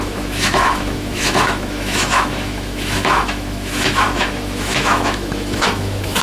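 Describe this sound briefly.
Irregular clinks, taps and scrapes of kitchen utensils against an enamel pot as boiled potato is pressed through a hand-held grid egg slicer and peeled.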